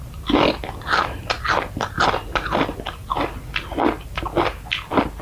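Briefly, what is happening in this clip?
Bitter gourd slices being chewed close to the mic.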